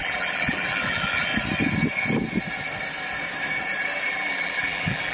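Saddle-tank steam locomotive moving slowly with a coach: a steady hiss with irregular louder low sounds about one and a half seconds in and again near the end.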